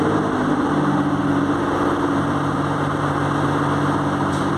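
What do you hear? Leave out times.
JCB 803Plus mini excavator's diesel engine running under hydraulic load while digging, its pitch shifting up and down as the arm and bucket work.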